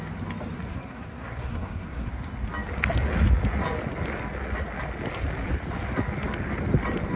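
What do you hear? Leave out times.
Wind buffeting the microphone of a camera carried on a moving bicycle, with the rumble of the tyres on a paved path.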